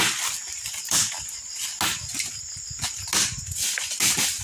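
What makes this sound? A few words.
machete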